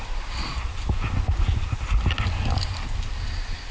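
Irregular hollow knocks and scuffs of a tree climber's boots and gear against the branches of an ash tree, over a low rumble on the helmet-mounted microphone.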